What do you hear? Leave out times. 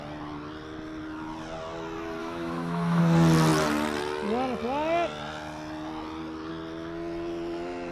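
OS-91 four-stroke model engine with a 14-inch propeller, pulling a double-size Ringmaster control-line model around steady laps.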